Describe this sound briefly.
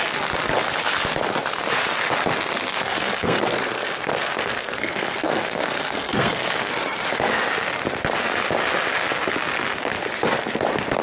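New Year fireworks going off all around.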